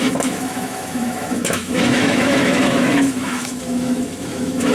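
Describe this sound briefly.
PVA 1000 conformal coating machine running its film-coat head.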